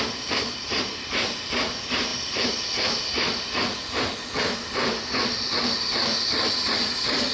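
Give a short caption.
Steam locomotive working a train.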